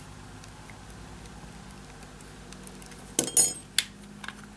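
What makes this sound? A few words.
clock casing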